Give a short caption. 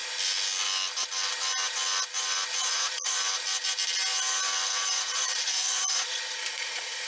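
Wood lathe turning a wooden cylinder while a hand-held turning tool cuts into it, a loud continuous scraping hiss of shavings coming off the spinning blank over the lathe's steady hum.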